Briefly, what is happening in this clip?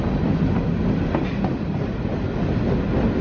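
A freight train's covered hopper and tank cars rolling past at close range. The wheels make a loud, steady rumble on the rails, with occasional sharp clicks at the rail joints.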